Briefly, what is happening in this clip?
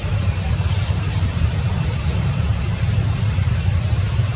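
Mother cat purring, a steady low rumble, while her newborn kittens nurse.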